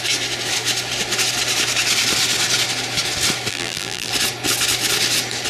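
Paper towel being rubbed and scrubbed over the metal parts of a disassembled .45 ACP pistol while cleaning off carbon: a continuous scratchy rubbing made of quick back-and-forth strokes.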